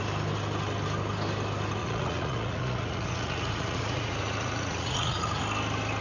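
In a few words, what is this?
diesel engine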